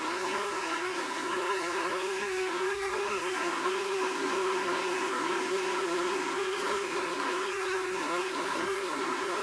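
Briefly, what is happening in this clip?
Motorboat engine under load towing a tube.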